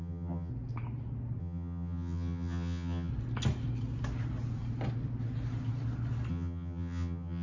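Sips and swallows from a plastic cup of iced drink with small mouth clicks, then a sharp knock about three and a half seconds in as the cup is set down on the table, and a paper napkin wiped across the mouth near the end. A steady low hum lies underneath.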